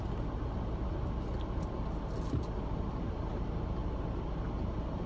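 Steady low hum of a car idling, heard from inside its cabin, with a brief short low sound about two seconds in.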